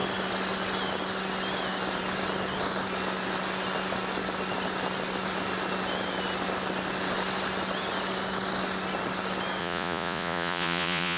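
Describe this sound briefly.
SkyHunter RC plane's electric pusher motor and propeller running at a steady pitch, with wind rushing past the onboard camera.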